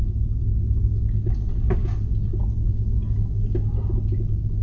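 Chewing a sandwich with the mouth closed, with a few faint wet clicks and smacks, over a steady low rumble inside a car.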